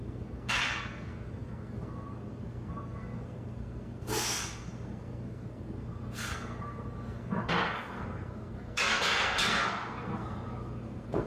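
A lifter's loud, sharp breaths a few seconds apart between heavy barbell back-squat reps, then a quick cluster of metal clanks with a brief ring as the loaded barbell is racked in a steel power rack, under a steady low hum.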